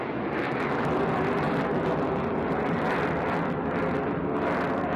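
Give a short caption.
Military fighter jet flying over.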